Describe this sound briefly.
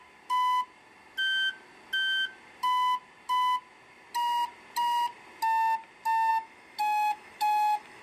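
3D-printed piccolo organ pipes on a busker organ windchest, sounded one at a time by push-button valves: short, high, pure notes stepping up and back down a scale.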